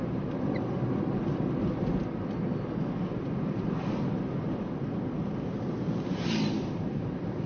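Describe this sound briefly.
Steady road and engine noise of a moving car, heard from inside the cabin.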